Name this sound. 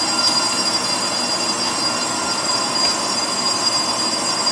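blender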